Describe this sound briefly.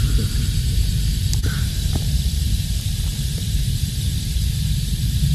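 Small stake-mounted orchard irrigation sprinkler spraying water: a steady hiss over a constant low rumble.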